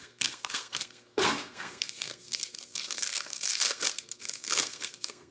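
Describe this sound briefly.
Foil trading-card pack wrappers crinkling and tearing as they are ripped open by hand, again and again.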